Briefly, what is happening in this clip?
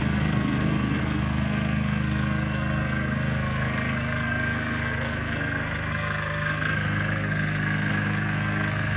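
Trailer-mounted asphalt recycling machine running.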